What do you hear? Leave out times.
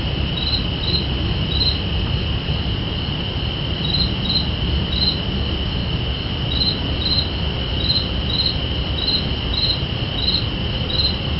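Crickets at night.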